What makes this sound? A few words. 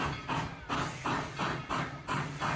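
steam locomotive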